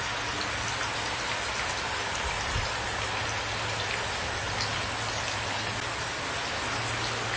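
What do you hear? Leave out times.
Steady rain falling.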